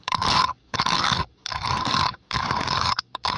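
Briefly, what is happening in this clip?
Long polished fingernails scratching over a microphone's metal mesh grille, close up, in quick strokes with brief breaks between them.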